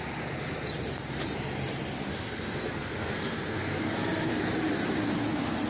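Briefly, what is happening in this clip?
Steady low rumble of outdoor background noise, with a few faint soft ticks over it.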